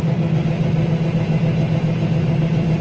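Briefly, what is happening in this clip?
Combine harvester running steadily, heard from inside the cab, with a constant low hum while its unloading auger empties the grain tank of wheat.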